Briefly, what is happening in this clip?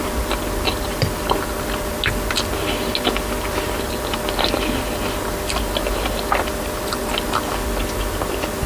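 Close-miked mouth sounds of a person chewing food: many small wet clicks and smacks.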